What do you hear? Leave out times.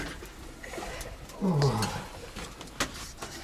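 Scattered knocks and clinks of tableware and bottles at a table.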